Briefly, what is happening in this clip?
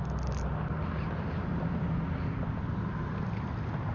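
A steady low motor rumble over a constant rushing noise.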